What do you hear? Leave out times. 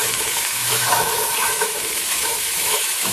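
Shredded vegetables and chicken sizzling as they stir-fry in a nonstick pot, with a spatula scraping and tossing them.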